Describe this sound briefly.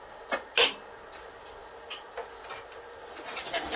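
Wood fire burning in a closed wood stove, popping and cracking: a handful of sharp pops.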